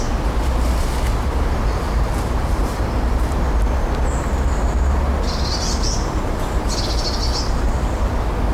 new jewish cemetary
flies in the trees of the cemetary Olšany. Not far from the grave of franz Kafka
8 June 2011, ~12:00